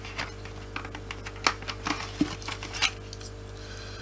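Small clicks and taps of a screwdriver and hard plastic as the Torx screws and end cap are worked off a Dyson DC25's brush roll housing: about half a dozen sharp, irregular clicks over a faint steady hum.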